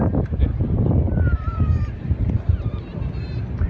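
Wind buffeting the microphone, a heavy irregular low rumble, with faint distant voices from the crowd underneath.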